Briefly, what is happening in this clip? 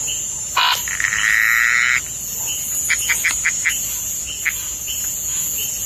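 Male Pithecopus gonzagai monkey frogs calling: short sharp clicking notes, some single and some in quick runs, with a few longer drawn-out notes between them. These are vocalizations of two rival males during a physical tussle.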